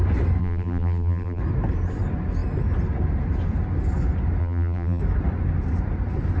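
Tama Toshi Monorail straddle-beam train running along its concrete guideway on rubber tyres, heard from the front of the cab: a steady low rumble with a hiss of running noise.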